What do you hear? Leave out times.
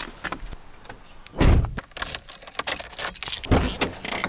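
Getting into a car: keys jangling and small clicks and rattles.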